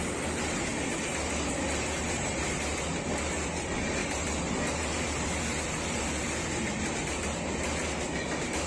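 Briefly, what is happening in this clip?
Passenger train coaches passing close by on a steel girder bridge: a loud, steady rumble of wheels on the rails with a regular clatter of the wheel sets.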